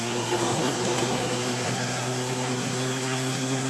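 Outboard motor running steadily under way, a constant engine hum with water and hull noise, heard from inside the boat's enclosed cabin.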